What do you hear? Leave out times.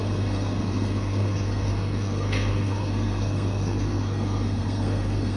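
Steady bubbling of an aquarium's air-driven sponge filter, with the continuous low hum of its air pump.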